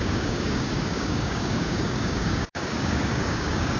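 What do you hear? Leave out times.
Steady rushing of turbulent river whitewater, a dense even noise heaviest in the low end.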